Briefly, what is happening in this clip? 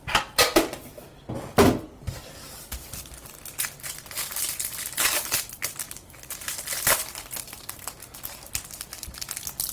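Trading card boxes and their packaging handled by hand on a table.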